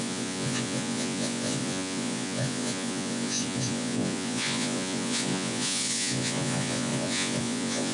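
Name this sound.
paintbrush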